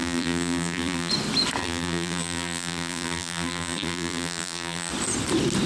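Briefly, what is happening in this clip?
Scattered small clicks, taps and rustles of tins, jar lids and utensils being handled during camp food preparation, over a steady low outdoor background, with a few faint bird chirps.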